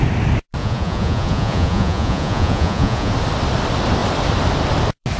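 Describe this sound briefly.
Wind buffeting the microphone as a heavy low rumble over the wash of surf on a beach.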